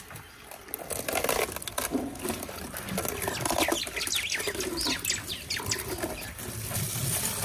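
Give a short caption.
African elephant feeding on dry thorny branches: twigs crackling and crunching as it breaks and chews them.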